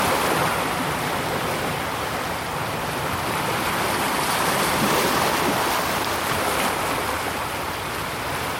大屯溪, New Taipei City, Taiwan - In the river and the waves interchange
Sound of the waves, Stream, In the river and the waves interchange
Zoom H2n MS+XY